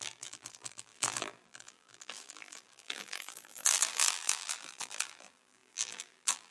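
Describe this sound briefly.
Rapid metallic clicking and clinking of a hand driver turning crankcase bolts into a chainsaw crankcase.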